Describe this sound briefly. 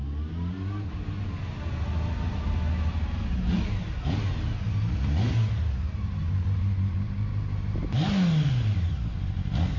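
Honda CBF 600S inline-four engine through its original stock exhaust, ridden at low speed and revved. The pitch rises and falls again and again.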